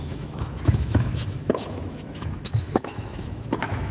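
Tennis rally on an indoor hard court: a string of sharp racket-on-ball hits and ball bounces, with a couple of short shoe squeaks.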